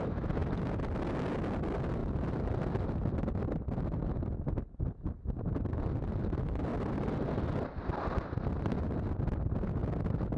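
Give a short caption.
Loud wind noise on the microphone from the airflow of a paraglider in flight, steady and rushing, dropping briefly a few times.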